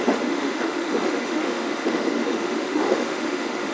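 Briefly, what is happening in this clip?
Running noise inside an Indonesian K3 economy passenger coach at about 95 km/h: a steady rumble and hiss of wheels on rail, broken by occasional sharp clacks from the track.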